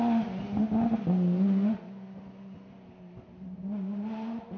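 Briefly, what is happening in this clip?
Rally cars at speed on a stage. A Porsche 911 rally car's flat-six goes by loud, its revs dipping and climbing through gear changes.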